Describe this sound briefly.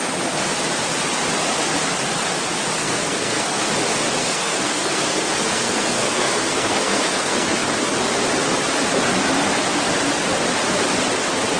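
Dry Falls waterfall rushing, heard close up from the path under the falls as a loud, steady hiss of falling water.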